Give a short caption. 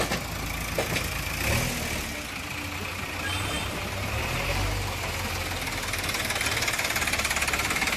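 Diesel engines of a JCB 3DX backhoe loader and a farm tractor running as they drive slowly, a steady low engine note throughout.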